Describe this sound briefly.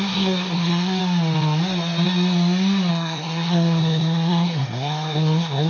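Stihl MS 381 two-stroke chainsaw running at full throttle while cutting into a banyan log.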